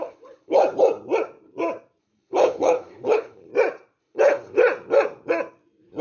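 A dog barking in quick runs of about four barks, roughly three a second, with short pauses between the runs.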